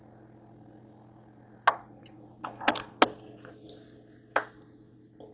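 About seven sharp knocks and clacks of things being handled and set down on a kitchen counter, spread over the middle seconds, over a steady low hum.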